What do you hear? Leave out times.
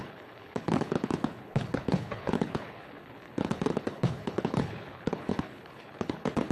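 Aerial fireworks going off.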